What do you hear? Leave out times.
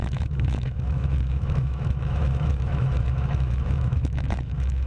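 Steady low wind rumble on the microphone, with tyre noise on asphalt, from a road bike riding at race speed in a group.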